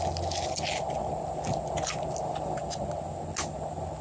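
Pink glitter slime being stretched and handled by hand, giving faint, scattered sticky clicks and pops, with one sharper click about three and a half seconds in.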